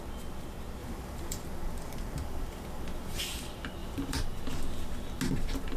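Plastic and metal parts of a mecha action figure clicking as they are handled and fitted together: a few sharp clicks, the loudest about four and five and a half seconds in, with a brief rustle of handling around three and a half seconds.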